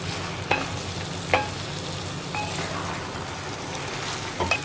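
Wooden spatula stirring a thick chickpea, plantain and yam curry in an uruli over a high flame, with a steady sizzle under the stirring. Two sharper knocks of the spatula against the pot stand out, just under a second in and about one and a half seconds in, with a few lighter ones later.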